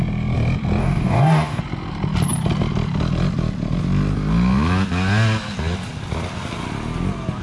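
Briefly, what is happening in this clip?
Trials motorcycle engines revving in repeated short blips and rises as riders work the bikes over logs and roots.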